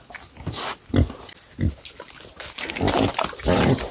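Domestic pigs, a sow and her piglets, grunting: a few short separate grunts, then a louder, busier run of grunting over the last second or so.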